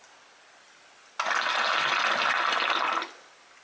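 Water in a portable hookah's base bubbling hard for about two seconds as smoke is drawn through it, starting about one and a half seconds in. It is a pull to get the freshly lit charcoal going.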